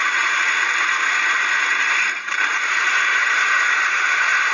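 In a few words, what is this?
wind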